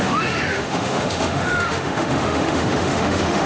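Spinning arm ride running at speed, with a low rumble under a busy crowd of voices; short high squeals rise and fall about half a second in and again about one and a half seconds in.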